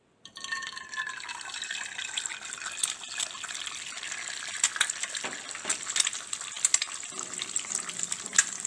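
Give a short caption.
An egg poured into hot oil in a frying pan, frying.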